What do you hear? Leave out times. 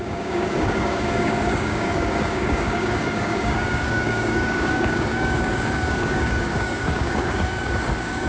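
Home-built electric outboard, a NetGain HyPer9 electric motor on a Johnson outboard lower unit, pushing an aluminum boat at speed: a steady high whine from the drive over rushing water. Wind buffets the microphone throughout.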